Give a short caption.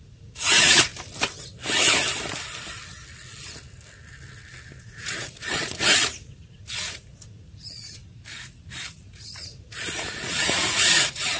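RC rock-crawler truck clambering over a pile of dry branches and twigs, its tyres scrabbling on bark and crackling through the twigs in irregular short bursts, with quieter pauses between.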